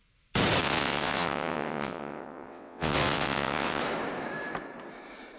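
Two shots from a Blaser R8 hunting rifle, about two and a half seconds apart. Each is a loud crack followed by a long echo that fades away slowly.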